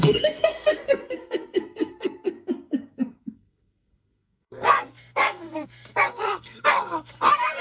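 A fast run of short cries, about five a second, falling steadily in pitch. After about a second's silence comes a chihuahua's irregular yapping over a steady low hum.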